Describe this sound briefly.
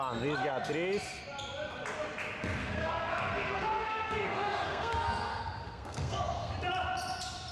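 A basketball bouncing on a hardwood court in a large indoor hall.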